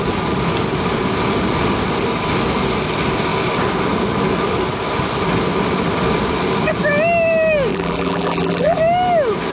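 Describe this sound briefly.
Strong wind noise on the camera's microphone during a fast bicycle descent.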